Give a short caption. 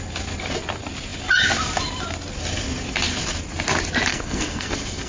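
Crinkling and rustling of a plastic packet of garden medicine granules being handled and tipped over a potted tulsi's soil.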